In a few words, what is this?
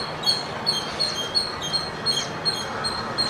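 squirrel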